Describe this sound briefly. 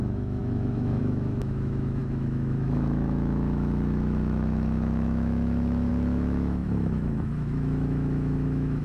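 Harley-Davidson Electra Glide's Milwaukee-Eight V-twin under way, its pitch climbing in steps through the gears with drops at each shift.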